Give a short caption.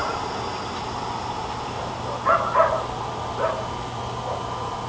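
Roosters held close giving short clucking calls in clusters of a few notes.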